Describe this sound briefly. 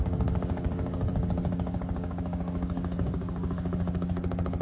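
Light single-engine helicopter approaching, its main rotor making a rapid, even chop over a steady low hum, growing steadily louder as it nears.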